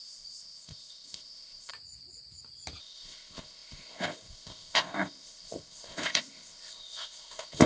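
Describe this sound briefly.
Insects trilling steadily in a constant high tone, with a scatter of sharp knocks and clinks from a ladle and small bowls set down on a metal tray as rice is served.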